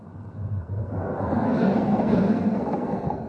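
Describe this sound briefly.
Tram passing close by the track-level camera, its wheels rumbling on the rails.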